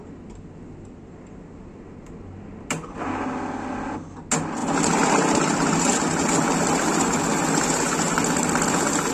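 Korean-made ST-150NV cash counting and sorting machine starting up about two and a half seconds in and running a stack of banknotes through for about six seconds as it counts them and checks them for counterfeits. It stops suddenly near the end.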